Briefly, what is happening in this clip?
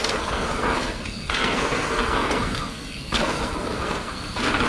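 Mountain bike riding down a dirt jump trail: knobby tyres rolling over packed dirt and gravel and the bike rattling over the bumps, with wind rushing over the microphone. The rolling noise drops away briefly several times along the way.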